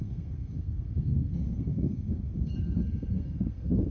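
Wind buffeting the microphone outdoors: a loud, uneven low rumble, with a few faint high tones in the background.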